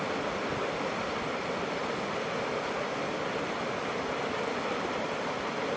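Steady rush of brown floodwater pouring out of the arched culverts of a concrete weir and churning into the river below.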